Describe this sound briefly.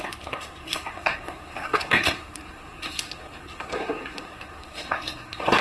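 Plastic parts of a dismantled Makita cordless drill being handled: the housing shell, switch and brush holder plate click, knock and scrape as they are pulled apart and set on a wooden bench. The sounds come as scattered short clicks and brief scrapes.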